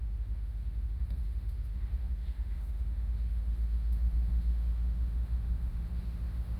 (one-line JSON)
{"title": "Keelung, Taiwan - Bisha Fishing Harbor", "date": "2012-06-24 16:33:00", "description": "Fishing boats, Traveling through, Sony PCM D50 + Soundman OKM II", "latitude": "25.15", "longitude": "121.79", "altitude": "255", "timezone": "Asia/Taipei"}